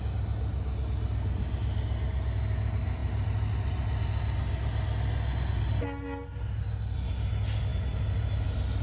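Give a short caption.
WDP4D diesel locomotive's 16-cylinder two-stroke EMD engine running with a steady deep rumble as it hauls a passenger train slowly along the platform.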